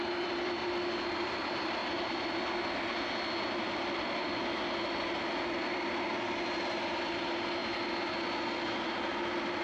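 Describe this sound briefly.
Boeing 747-400F freighter's four jet engines running at a steady setting, a loud even rush with a steady low hum and a thin high whine that hold unchanged throughout.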